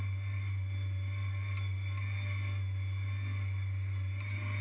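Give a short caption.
Engine of a tracked Kanga Kid mini skid steer running steadily, heard close up from on the machine as it drives and works its log grapple.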